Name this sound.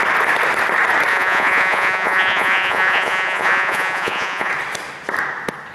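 applause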